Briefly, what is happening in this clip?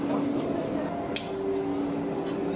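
People talking casually over a steady low hum.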